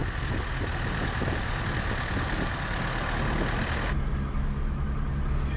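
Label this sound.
car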